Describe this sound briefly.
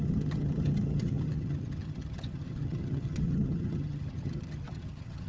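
Thunder rumbling over steady heavy rain, from a strike about 1.7 km away. The rumble comes in several long swells.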